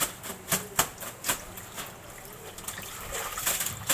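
Water splashing and sloshing as things are washed by hand in a basin under a tap, with irregular sharp splashes several times a second.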